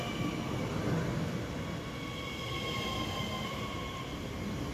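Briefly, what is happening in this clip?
Electric commuter train pulling into a station and slowing, with a low rumble of wheels on the track. Several whining tones from its traction motors slide down in pitch again and again as it brakes.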